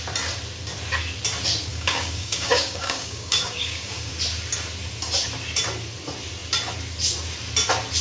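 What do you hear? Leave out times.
A metal utensil stirring chicken and potato pieces in a wok, scraping and clattering irregularly against the pan over a light frying sizzle. A steady low hum runs underneath.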